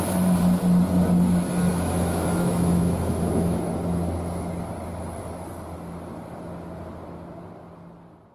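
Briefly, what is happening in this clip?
Irish Rail 22000 Class InterCity diesel railcar approaching and passing along the platform, its underfloor diesel engines giving a low steady hum with a high whine over wheel and rail noise.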